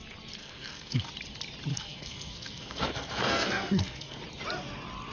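Thin stream of water poured from a small brass pot, trickling and dripping into a man's open mouth, with a few short falling sounds, the loudest about three and a half seconds in.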